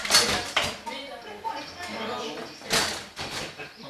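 Table football being played: sharp clacks of the ball being struck and the rods knocking against the table, several in the first second and two more about three seconds in, over people's voices.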